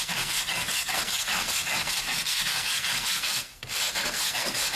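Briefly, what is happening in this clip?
Hand-held steel wire brush scrubbing hard along the grain of an oak cabinet door, in rapid back-and-forth strokes that cut through the old finish.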